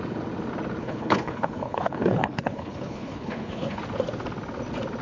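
Small boat motor running steadily under the trolling, with a few sharp clicks and rattles from the lure and hooks being handled about one to two and a half seconds in.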